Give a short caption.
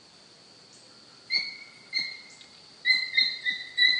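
A puppy chirping on a rabbit's trail.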